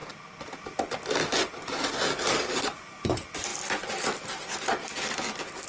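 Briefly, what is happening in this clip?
A cardboard shipping box being handled and opened: scissors snipping and slitting the packing tape, and the cardboard flaps scraping and tearing open, with a few sharp knocks as the box is moved on the table.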